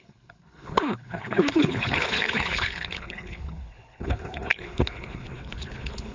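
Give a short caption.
A GoPro camera in its waterproof housing being handled and dropped into the sea.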